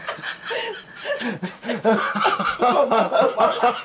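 Human laughter: hearty chuckling that turns into quick, repeated bursts and grows louder in the second half.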